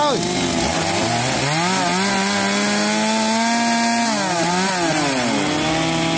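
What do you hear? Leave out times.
Two-stroke chainsaw engine running steadily.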